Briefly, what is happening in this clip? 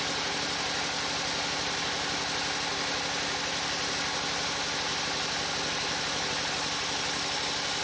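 Band sawmill running steadily, its blade cutting through a large agathis (damar) log, with a constant hum and a high hiss.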